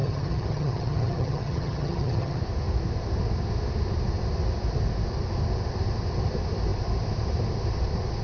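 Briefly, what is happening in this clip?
Steady flight-deck noise of a Boeing 777 taxiing.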